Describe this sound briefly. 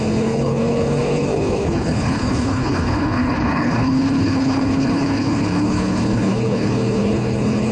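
A dirt track race car's GM 602 crate small-block V8, heard from inside the cockpit at racing speed.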